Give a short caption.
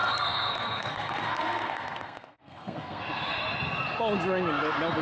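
Indoor volleyball rally in an echoing gym: the ball being struck and hitting the court, players' shoes on the court, and players and spectators calling out.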